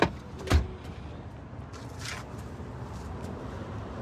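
Power-folding second-row captain's chairs of a GMC Yukon XL: two sharp knocks about half a second apart, the second with a heavy low thump, then a steady low hum from the fold mechanism.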